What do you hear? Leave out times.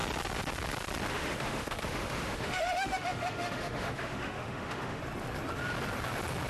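A roller coaster train running along a wooden track at speed: a loud, steady rush of wind buffeting the microphone mixed with the rumble of the cars on the track.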